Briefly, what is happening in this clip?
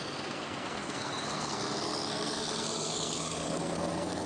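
Scania R500 truck with an open, straight-through exhaust pipe, accelerating away and pulling up through the gears: the engine note climbs and drops back with each shift.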